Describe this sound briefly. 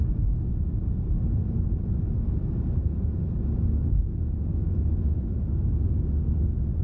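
Cabin noise of a Boeing 737-700 at takeoff thrust, heard from a window seat over the wing, through lift-off and into the climb. Its CFM56-7B engines make a steady, loud low rumble, with faint steady tones above it.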